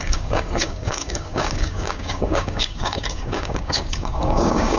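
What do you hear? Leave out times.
Close-up chewing and crunching of spoonfuls of a seedy passion fruit mixture: a dense run of small crisp crunches, broken by two abrupt silent gaps.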